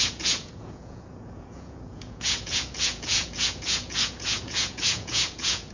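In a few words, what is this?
spray bottle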